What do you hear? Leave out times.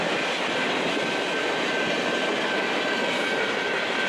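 Freight cars of a long mixed freight train rolling past close by: a steady loud rumble and clatter of steel wheels on the rails, with a thin, steady high-pitched whine running through it.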